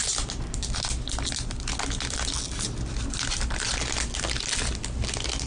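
Foil wrapper of a Tier One baseball card pack crinkling and crackling irregularly as hands work it open.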